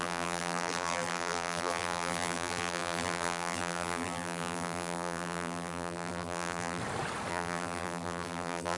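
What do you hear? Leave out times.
Soft ocean waves breaking and washing up a beach.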